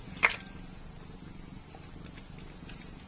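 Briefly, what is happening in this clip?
Pieces of cooked chicken breast set down into a plastic pet food dish.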